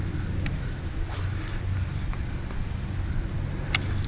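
Steady high-pitched insect chorus with a low rumble underneath and a few faint clicks, the sharpest near the end.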